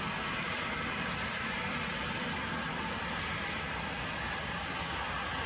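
Distant jet airliner engines: a steady rushing noise with no rise or fall.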